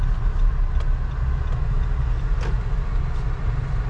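Steady low rumble of a car cabin while the car is driven slowly, with a few faint clicks.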